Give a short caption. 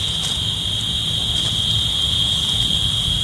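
Crickets trilling in a steady, unbroken, high-pitched chorus.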